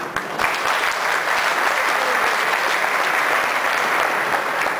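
Audience applauding: a few separate claps at first, then dense clapping from the whole crowd about half a second in, held steady.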